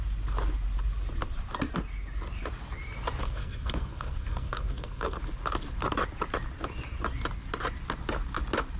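Small hand cultivator's metal tines scratching and raking through potting soil and weeds in a plastic pot: a quick, irregular run of scrapes and ticks, with a couple of louder ones about one and a half seconds in.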